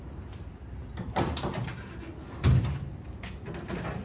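Ford F-250 pickup's tailgate being unlatched and dropped open: a clatter of knocks about one and a half seconds in, then one loud metal bang near the middle as it falls onto its stops.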